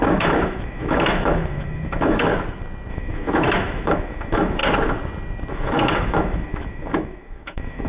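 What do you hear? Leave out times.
Round doorknob being turned and rattled over and over.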